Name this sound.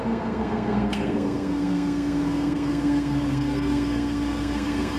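industrial mixer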